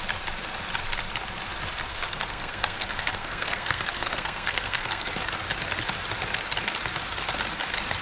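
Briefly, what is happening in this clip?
HO-scale model train running on KATO Unitrack, its wheels making a dense, steady run of fine clicks and rattle.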